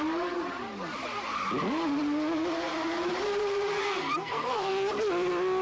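A loud vehicle sound with a strong tone whose pitch wavers up and down, dipping sharply about two seconds in and climbing back.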